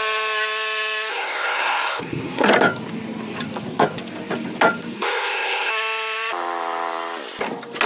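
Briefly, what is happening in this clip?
Woodland Mills HM130MAX portable bandsaw mill running.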